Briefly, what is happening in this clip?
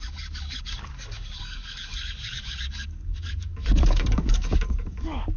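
Handling noise while a hooked bass is fought and landed from a kayak: rubbing and scraping against the boat.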